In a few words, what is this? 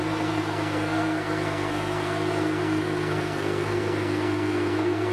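motorcycle engine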